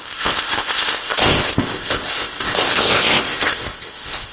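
Bubble wrap crinkling and rustling as a wrapped package is handled and unwrapped, in irregular crackles, loudest about one and a half seconds in and again around three seconds in.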